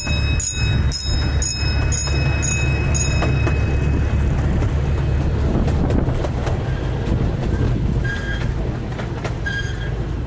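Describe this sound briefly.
Miniature park train running, a steady low rumble from the locomotive and cars on the track.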